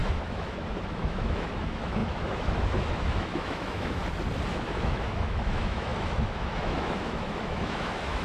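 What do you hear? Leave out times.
Wind buffeting the microphone over water rushing and splashing, from a small sailing dinghy under way. The noise is loud and steady, with gusts coming and going.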